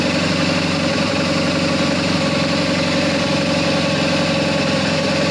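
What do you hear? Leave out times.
BMW GS boxer-twin engine idling steadily.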